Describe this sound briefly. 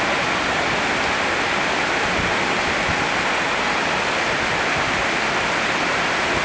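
MTR East Rail Line SP1900 electric multiple unit running along the track in heavy rain.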